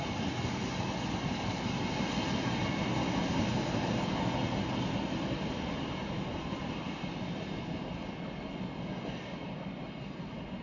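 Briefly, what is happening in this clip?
A train sounds its horn.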